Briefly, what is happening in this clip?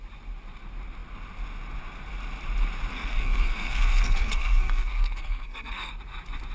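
Wind rumbling on a helmet-mounted action camera during a fast mountain-bike downhill run, mixed with tyres rolling over a dry dirt trail and the bike rattling over bumps. Sharp knocks come here and there, and the noise swells and dips with the speed.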